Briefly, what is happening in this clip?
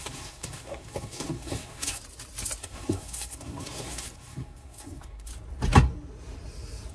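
Hands working on a VW Transporter T5's plastic steering column trim.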